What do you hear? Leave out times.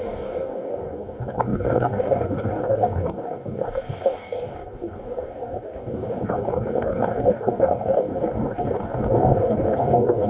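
Scuba breathing heard underwater.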